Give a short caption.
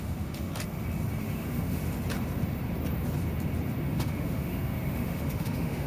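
Interior running noise of a Nozomi Shinkansen train under way.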